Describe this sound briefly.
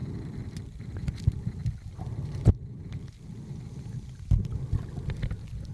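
Muffled underwater sound picked up by a camera in its waterproof housing.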